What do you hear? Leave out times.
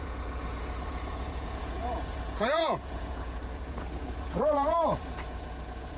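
A car engine idling with a steady low hum.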